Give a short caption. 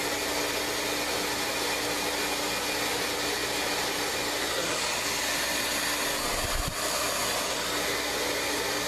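Hand-held hair dryer blowing steadily.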